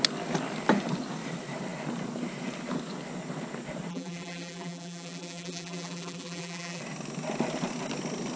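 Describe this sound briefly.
Mountain bike rolling along a dirt singletrack: steady tyre and drivetrain rattle.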